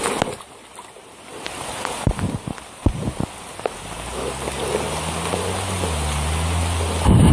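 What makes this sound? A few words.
rain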